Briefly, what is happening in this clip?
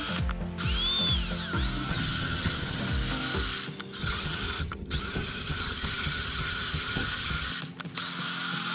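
Ridgid cordless drill boring a hole in the metal of a milling machine's saddle with a freshly resharpened twist bit, run in spurts with many short stops and its speed rising and falling.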